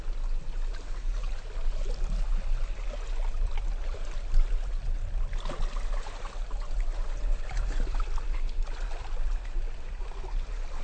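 Lake water lapping and splashing against shoreline rocks, with wind rumbling on the microphone.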